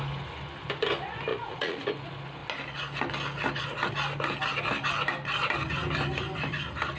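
A spatula stirring spice powder into oily onion masala, scraping the pan in a quick run of strokes from about half a second in until near the end, over a steady low hum.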